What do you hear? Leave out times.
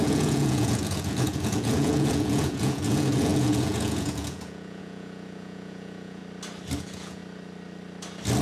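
1972 BRM P180's 3.0-litre 60-degree V12 racing engine being started.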